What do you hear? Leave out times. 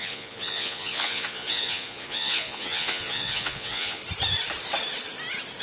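Outdoor forest ambience: small birds chirping in many short, repeated calls over a steady high-pitched hiss, with a few faint sharp clicks.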